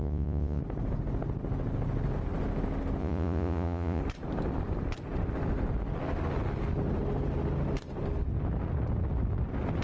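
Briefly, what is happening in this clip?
Steady helicopter engine and rotor noise heard from the open cabin door, with a string of single shots from semi-automatic AR-style rifles fired downward at hogs.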